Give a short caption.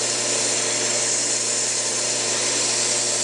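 Drill press starting up and spinning a small steel wire cup brush, with a steel tinplate toy-train car part pressed against it to scrub off leftover rust: a steady motor hum under a loud, harsh hiss of steel bristles on metal.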